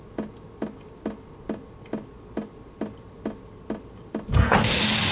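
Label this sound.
clock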